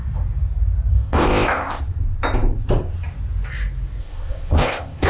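Wooden front door and its lock: a series of sharp knocks and clacks, the loudest about one and a half seconds in and about four and a half seconds in, with a quick run of smaller clacks near the end. A low steady hum runs underneath.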